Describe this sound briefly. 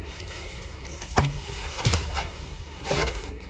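Footsteps going slowly down a steep wooden staircase.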